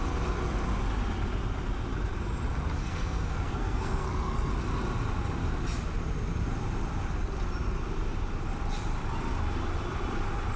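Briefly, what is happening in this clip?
Steady road noise from riding a gearless scooter through dense city traffic: the scooter's engine and the surrounding scooters, autorickshaws and buses blend into one continuous din with a heavy low rumble.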